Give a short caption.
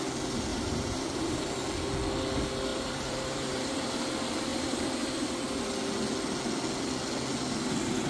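Ryobi 40V brushless cordless snow shovel running steadily under load, its electric motor and spinning paddle humming evenly as it scoops and throws snow.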